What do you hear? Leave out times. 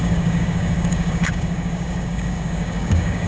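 Scion FR-S's 2.0-litre flat-four engine running steadily, heard from inside the cabin as a low hum.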